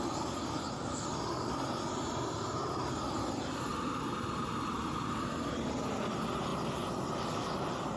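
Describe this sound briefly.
Propane roofing torch burning with a loud, steady rush as it heats the seam of a torch-on bitumen cap sheet.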